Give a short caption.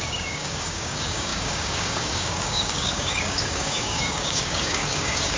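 Small birds chirping now and then over a steady low background rumble and hiss.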